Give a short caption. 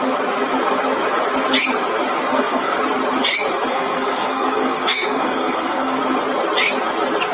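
Night insects trilling steadily.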